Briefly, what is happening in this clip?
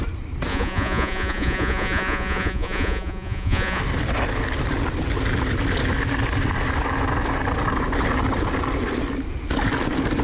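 Mountain bike riding down a trail: a steady rumble of wind on the microphone mixed with the tyres rolling and the bike rattling over rough ground, with a few brief dips in the noise.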